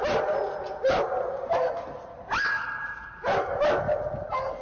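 Kennel dogs barking repeatedly, about eight sharp barks, one drawn out into a longer yelp about midway.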